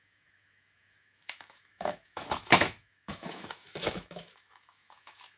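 Packaging being handled, crinkling and crunching in a run of bursts that starts about one and a half seconds in, is loudest near the middle and trails off into small crackles before the end.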